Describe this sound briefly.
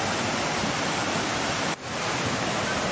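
Floodwater of a swollen, silt-laden mountain river rushing past.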